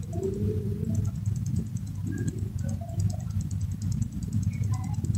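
Kitchen knife dicing cucumber into small cubes on a wooden cutting board: rapid, faint, repeated taps of the blade on the board.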